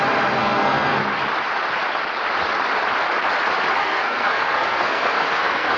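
A choir and orchestra hold a final chord that ends about a second in, then a studio audience applauds steadily.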